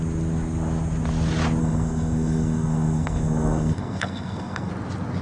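Field hockey stick striking the ball on artificial turf: a few sharp cracks, the loudest a little after the middle. Under them, a steady low engine-like hum that cuts off suddenly about three and a half seconds in.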